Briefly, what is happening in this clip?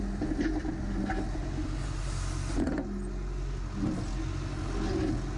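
Massey Ferguson MF50E backhoe's diesel engine running under working load, the revs rising and falling as the hydraulics work the boom and bucket.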